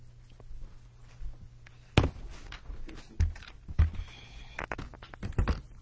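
Irregular knocks and thumps from a handheld phone being moved around, with a low steady hum that stops about one and a half seconds in.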